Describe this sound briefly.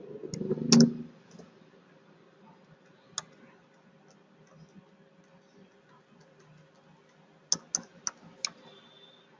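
Computer mouse and keyboard clicks during text editing.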